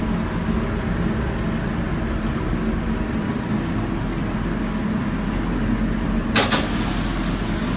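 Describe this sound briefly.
Commercial Ecolab dishwasher running on, its wash pump humming and the main jets spraying water through the stainless tank in a steady rush, with three sharp knocks along the way. The machine is still washing after its cycle should have ended, a fault the uploader traced to a bad controller.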